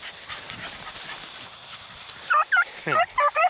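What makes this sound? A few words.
dog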